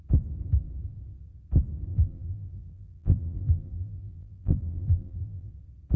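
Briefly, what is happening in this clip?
A slow heartbeat sound: seven low double thumps.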